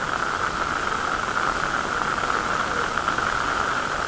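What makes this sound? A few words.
ambient noise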